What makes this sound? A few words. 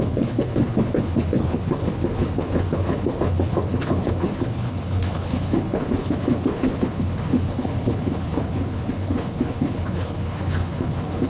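wheel bearing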